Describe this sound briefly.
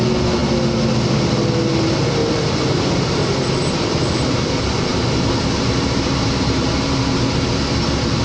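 Interior sound of a 2003 New Flyer D40LF city bus under way: its Cummins ISL diesel and Voith D864.3E automatic transmission run with a steady hum and whine.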